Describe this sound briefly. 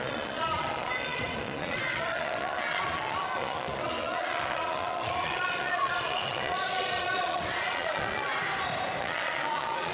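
Basketball bouncing on a hardwood gym floor during play, under a steady din of crowd and bench voices echoing in a large gymnasium.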